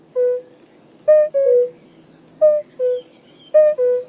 a pair of fire-bellied toads(Bombina bombina) singing.
Utenos apskritis, Lietuva, 13 June 2022